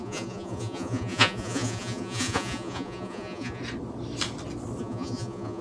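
Paper and cardstock pieces being handled on a work surface: faint rustling with a few light taps.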